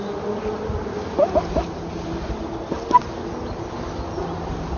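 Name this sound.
chicken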